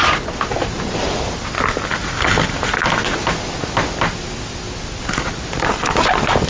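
Plastic food packaging crinkling and rustling as it is handled, in scattered short crackles.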